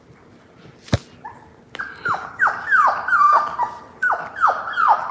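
A one-month-old Labrador puppy whimpering: a quick run of short, high cries, each falling in pitch, about three a second, starting about two seconds in. A single sharp click comes about a second in.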